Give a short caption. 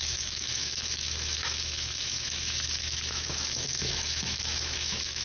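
Beef tenderloin fillet sizzling in butter in a stainless steel sauté pan: a steady frying crackle. A couple of sharp metal clicks from tongs against the pan.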